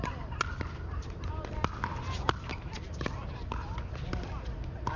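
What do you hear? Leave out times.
Sharp plastic pops of pickleball paddles hitting the ball and the ball bouncing on the hard court, scattered at irregular times, over people talking and a steady low rumble.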